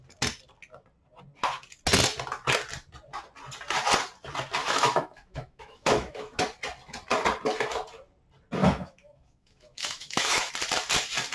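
Card box packaging and a foil trading-card pack crinkling and rustling as they are handled and slit open, in several bursts with short quiet gaps.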